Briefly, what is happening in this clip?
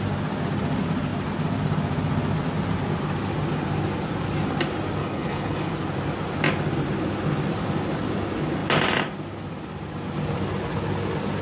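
Steady low machine hum.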